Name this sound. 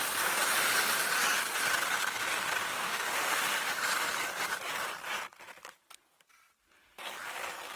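skis on snow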